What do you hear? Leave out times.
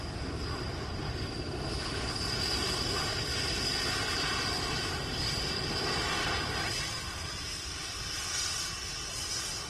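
Panavia Tornado's twin Turbo-Union RB199 turbofans running at low taxi power, a steady jet rumble with a high whine.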